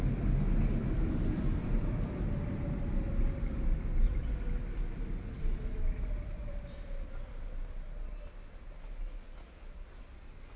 Dongshan Station, Yilan County - In the toilet
In the toilet, The sound of the train traveling through, Binaural recordings, Zoom H4n+ Soundman OKM II